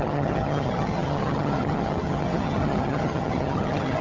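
Water rushing steadily through the canal lock: an even, low roar with no breaks.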